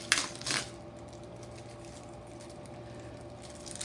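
Plastic wrap being torn and peeled off a stack of chalkboard discs: two short crinkling rips in the first second, then faint rustling of the plastic as it is pulled away.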